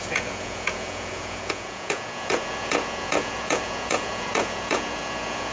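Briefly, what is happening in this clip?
Claw hammer driving a nail into the wooden roof board of a birdhouse.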